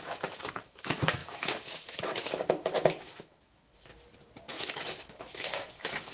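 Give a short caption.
Brown wrapping paper and packing tape on a parcel crinkling and tearing as it is cut open with a small knife and pulled off by hand, in irregular rustles and rips.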